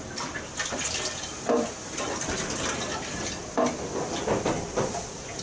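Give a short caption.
A spoon clinks and scrapes inside a glass jar as molasses is stirred up with a little water to dissolve it, with splashing and dripping of liquid.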